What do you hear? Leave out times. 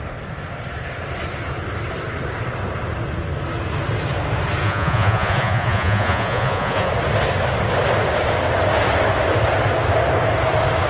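Boeing 787-8 airliner's Rolls-Royce Trent 1000 jet engines roaring through the landing rollout.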